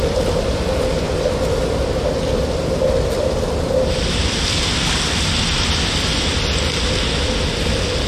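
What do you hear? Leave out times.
Steady rain on a city street: an even hiss over a constant low rumble, with a steady hum underneath.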